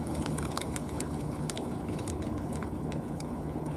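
Cats eating from plastic dishes: many small, irregular crunching clicks of chewing and of food against the dish, over a steady low hum.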